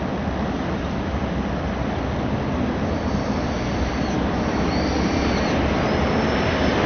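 Steady outdoor rumble and hiss of distant road traffic, slowly growing louder toward the end. From about two and a half seconds in, several short, thin, high whistles sound over it.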